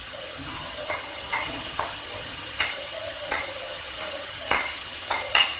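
Grated red pumpkin scraped off a plate with a wooden spoon into a pan of onion frying in butter: a low steady sizzle under a string of sharp clicks and taps of the spoon against the plate and pan, the loudest near the end.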